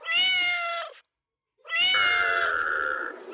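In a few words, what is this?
cat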